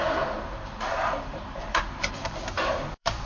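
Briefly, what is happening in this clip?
Small magnetic balls clicking and snapping together as they are handled and placed.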